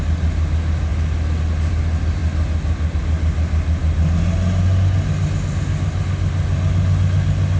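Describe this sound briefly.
Diesel multiple-unit train's engines running with a steady low hum as the train moves slowly along the platform.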